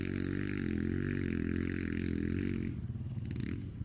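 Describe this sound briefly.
Motorcycle engines running and revving, a dense steady drone.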